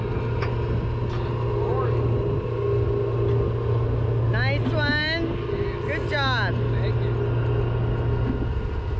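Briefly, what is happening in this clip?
Engine of a large offshore fishing boat running steadily under way, a continuous low drone with a steady hum, together with the rush of its wake.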